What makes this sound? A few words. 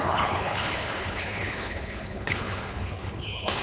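badminton racket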